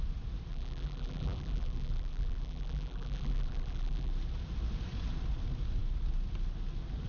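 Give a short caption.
A car driving on a wet road in the rain: a steady low rumble with the hiss of rain and wet tyres, and a few sharp ticks.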